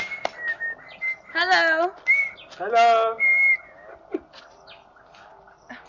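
Outdoor animal calls: clear whistled bird notes, with two loud quavering, wobbling cries about one and a half and two and a half seconds in. The last two seconds are quieter.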